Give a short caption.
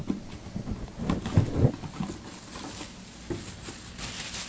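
Cardboard mini-helmet box being handled and opened: scattered taps, scrapes and rustling from fingers and a blade on the card.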